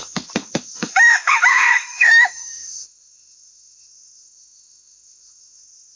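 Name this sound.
rooster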